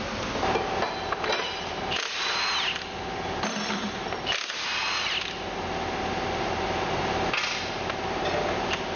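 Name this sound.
power tool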